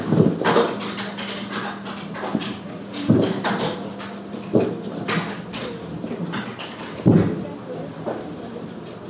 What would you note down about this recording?
Soundscape of an office windowsill. Shovellers of snow work on the roof to get it down before it falls down on someone. A man down on the street whistles when a pedestrian is passing by and the shovellers get a break. The work in the office goes on simultaneously.